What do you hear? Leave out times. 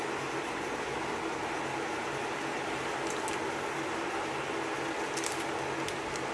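Steady mechanical hum with hiss, like a room fan or air conditioner.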